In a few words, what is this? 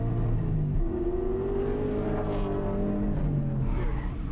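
car engine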